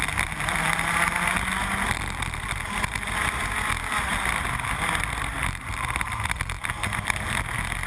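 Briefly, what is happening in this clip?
Rotax Max 125cc two-stroke kart engine at racing speed, heard onboard.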